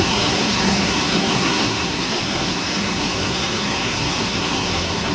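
Sawmill band-saw headrig and its machinery running steadily with a constant, even hum and hiss.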